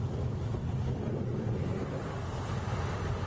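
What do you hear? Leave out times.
Steady road noise inside a moving car on a wet road: a low rumble of engine and tyres with a hiss of water from the tyres.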